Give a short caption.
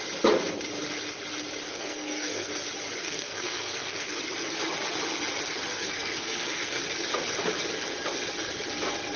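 A welding arc hissing steadily during confined-space welding.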